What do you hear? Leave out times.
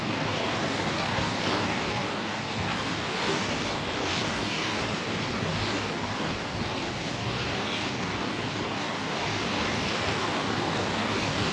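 Wind buffeting the microphone over the rush of sea water along the hull of a moving ship, a loud, steady roar of noise. A faint low hum runs beneath it.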